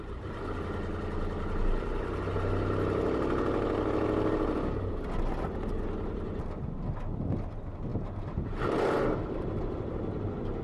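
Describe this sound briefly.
V8-swapped Ford Ranger engine heard from inside the cab: it runs quietly at low speed with two short blips.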